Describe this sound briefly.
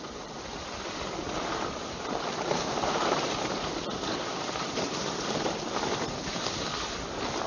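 Wind rushing over an action camera's microphone, mixed with skis hissing and scraping over packed snow on a downhill run. The rush grows steadily louder as the skier picks up speed.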